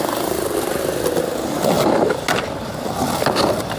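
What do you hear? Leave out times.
Skateboard wheels rolling over concrete, with several sharp clacks of the board striking the ground scattered through.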